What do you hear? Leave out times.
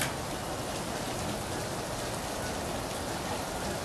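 Steady hiss of rain falling on an open golf driving range, with four sharp clicks of golf balls being struck by clubs.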